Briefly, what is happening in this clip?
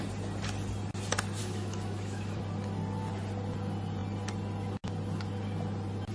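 Steady low machine hum with a faint even hiss.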